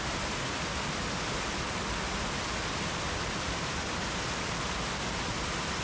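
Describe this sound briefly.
River water rushing over a small waterfall or cascade: a steady, unbroken rush with no breaks or changes.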